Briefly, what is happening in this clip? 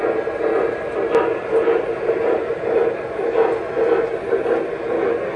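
Onboard sound system of a Lionel Delaware & Hudson RS-11 O-gauge model diesel locomotive playing a diesel engine running.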